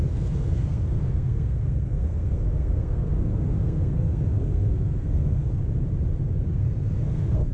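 Ocean surf breaking and washing against a volcanic rock shore, with heavy wind buffeting the microphone as a steady low rumble. The hiss of breaking surf swells near the start and again near the end.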